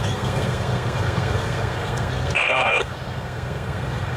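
Diesel engine of a tractor-drawn Seagrave fire department ladder truck running steadily as it drives off. About two and a half seconds in, a short, loud, high blip of about half a second cuts through the engine sound.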